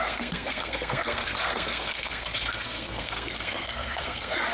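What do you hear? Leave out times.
Springer spaniels splashing and wading through a shallow stream over the steady trickle of running water, with a few short dog whines.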